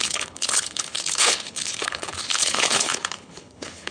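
Foil Pokémon booster pack wrapper crinkling as it is torn open and the cards are pulled out: a run of quick, irregular crinkles that die down near the end.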